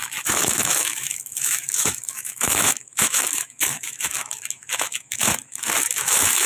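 Clear plastic packaging around folded dresses crinkling and crackling as it is handled, in irregular bursts with sharp crackles.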